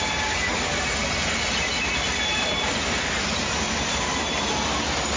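Large sawmill band saw running and cutting lengthwise through a log: a dense, steady noise of blade and machinery over a strong low hum, with a few faint short squeals. It grows slightly louder near the end.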